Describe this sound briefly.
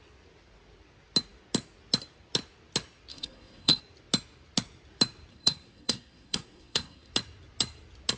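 Hammer driving a tent peg into gravel ground: sharp strikes with a short metallic ring. Three blows come first.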